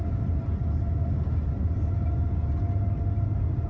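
Steady cabin noise of a Boeing 787-9 with its Rolls-Royce Trent 1000 engines running: a loud, even low rumble with a faint steady tone above it.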